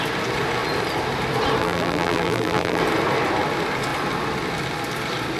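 Steady outdoor background noise: a continuous even rush with a few faint ticks scattered through it.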